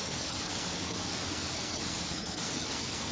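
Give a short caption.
Loud, steady rushing of a boat's churning wake and propeller wash, with a low engine drone underneath.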